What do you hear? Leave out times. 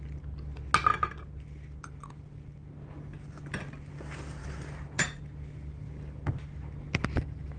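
Metal cutlery clinking against ceramic plates: a scattered series of sharp clinks, a few ringing briefly.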